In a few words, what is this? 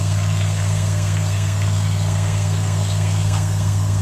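pond pump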